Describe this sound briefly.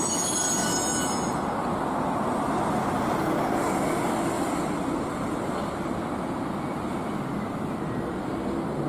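An old Iyotetsu Moha 2000-type streetcar (No. 2004) running slowly along street track amid a steady rumble of road traffic.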